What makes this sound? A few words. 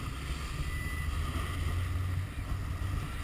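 wind noise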